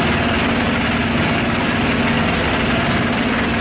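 Engine of a small wooden motorboat running steadily under way: one constant low hum over a dense rushing noise.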